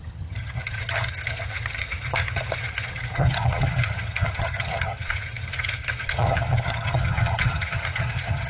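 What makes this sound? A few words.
underwater water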